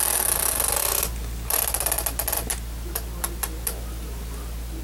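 Reel of a VHS cassette being turned by hand to wind the tape back in: a fast run of ratcheting clicks, a brief pause, another fast run, then a few single clicks, stopping about four seconds in.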